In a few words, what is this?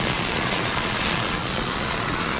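fountain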